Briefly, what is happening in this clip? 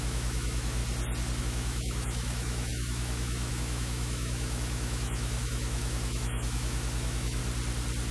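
Steady electrical mains hum, a buzz of many evenly spaced tones over a hiss of static.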